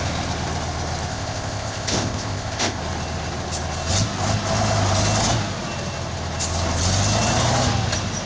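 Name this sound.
vehicle engine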